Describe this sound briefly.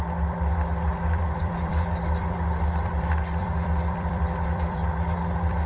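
Steady in-cabin noise of an Airbus A319 in flight: a constant low drone of the jet engines and rushing air, with a few steady hums running through it.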